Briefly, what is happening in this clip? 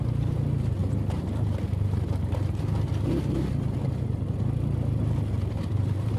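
Dirt bike engines running with heavy wind noise on a phone microphone.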